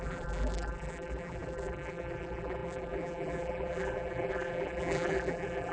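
Steady low background rumble of outdoor ambience, slowly growing a little louder, with a few faint ticks.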